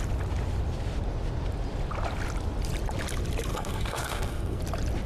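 A small smallmouth bass splashing and thrashing at the water's surface as it is reeled in on light line, a sharp splash right at the start and several more short splashes and sloshes after it.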